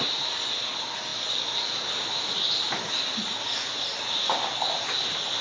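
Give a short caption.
Insects, likely crickets or cicadas, keeping up a steady high trill that pulses slightly.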